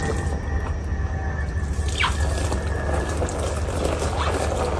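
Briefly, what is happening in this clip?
Water splashing and dripping as a soaked plush toy is rinsed under a garden hose.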